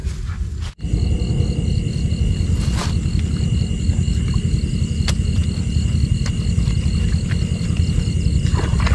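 Crickets and other night insects calling steadily in several high, even tones, one of them pulsing, over a low rumble, with a few faint clicks. The sound drops out briefly about a second in.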